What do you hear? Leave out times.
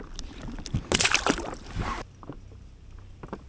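Water sloshing and light knocks of handling on a kayak.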